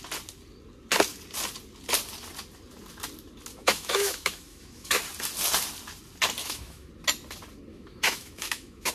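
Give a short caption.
Sharp chops of a dodos, a long-handled palm chisel, cutting into the frond stalks of a young oil palm to prune its lower fronds.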